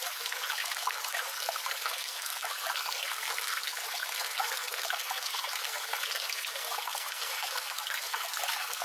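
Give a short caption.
A small creek waterfall spilling over tree roots, trickling and splashing steadily, with rain falling on the leaves around it. It is a light, splashy sound with no deep rumble.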